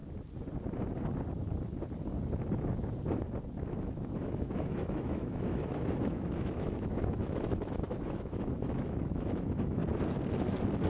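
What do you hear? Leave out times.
Wind buffeting the camera's microphone, a steady low rumble.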